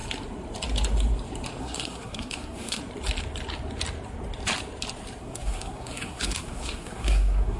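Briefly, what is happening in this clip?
Handling noise on a hand-held phone's microphone: irregular small clicks and taps.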